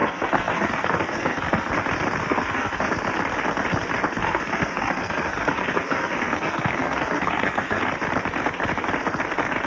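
Audience applauding, a dense and steady clapping.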